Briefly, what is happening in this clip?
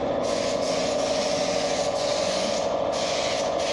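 Paint spray gun hissing as it sprays lacquer onto a speaker box.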